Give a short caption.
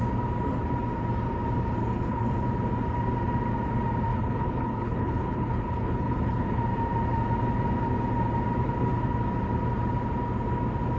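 2004 Orion VII CNG bus's Detroit Diesel Series 50G natural-gas engine and ZF Ecomat 2-HP592C automatic transmission running at a steady pitch with a constant whine over a low rumble.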